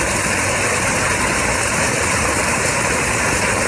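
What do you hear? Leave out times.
Steady mechanical hum with a low drone that holds at an even level, unchanging throughout.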